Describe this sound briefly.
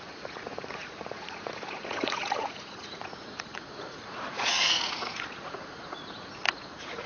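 Water splashing a few times alongside a small fishing boat.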